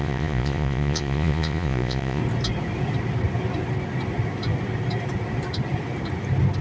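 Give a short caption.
Steady low engine and road rumble inside a semi-truck cab cruising on a motorway.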